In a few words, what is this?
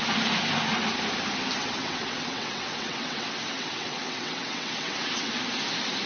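rain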